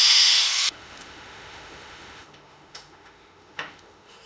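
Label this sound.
angle grinder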